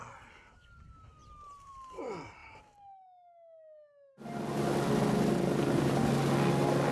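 An emergency siren wail that slowly falls in pitch, with two short cries from a woman under it. About four and a half seconds in it cuts off abruptly and loud, steady helicopter noise takes over.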